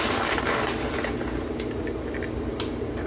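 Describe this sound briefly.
A plastic bag of shredded mozzarella rustles and crinkles as the cheese is shaken out and sprinkled by hand.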